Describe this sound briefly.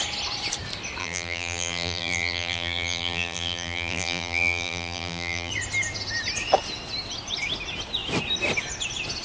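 Small birds chirping and trilling throughout.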